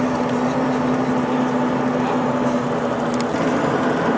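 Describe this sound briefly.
Steady drone of a running vehicle engine with road or travel noise.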